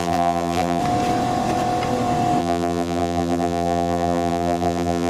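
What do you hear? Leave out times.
2001 Dodge 24-valve Cummins 5.9 L inline-six diesel running steadily with a high, even whine over the engine note, just after its fuel system has been primed through the new spin-on filter.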